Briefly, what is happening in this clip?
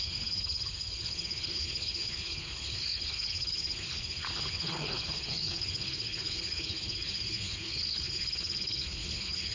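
Night chorus of calling insects and frogs.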